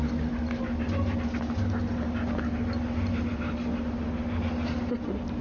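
German shepherd panting close to the microphone, over a steady low hum. A single sharp knock sounds about four and a half seconds in.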